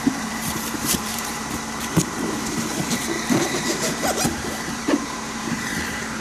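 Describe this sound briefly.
Light rustling and scattered knocks from a cardboard shoe box and its tissue paper being handled, over a steady background hum.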